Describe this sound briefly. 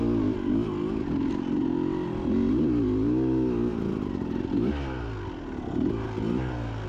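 Dirt bike engine running as it is ridden, its pitch rising and falling continually with the throttle.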